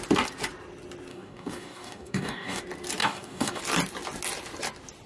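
Scissors snipping and cutting through packing tape on a small cardboard box, a scattered series of short clicks and snips, with the cardboard crackling as it is handled.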